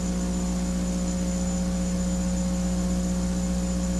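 Steady low electrical hum with a faint hiss underneath, unchanging throughout; no other sound stands out.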